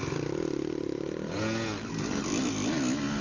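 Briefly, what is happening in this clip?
Off-road dirt bike engines running, revving up and easing off again and again without stopping.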